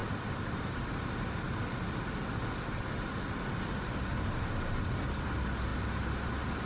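Car engine running with a steady low rumble, heard from inside the cabin as the car creeps forward and stops to idle.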